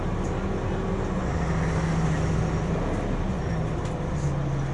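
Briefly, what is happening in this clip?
Scania OmniDekka double-decker bus on the move, heard from inside on the upper deck: the diesel engine drones over a steady rumble of road noise.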